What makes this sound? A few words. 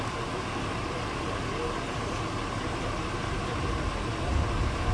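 wind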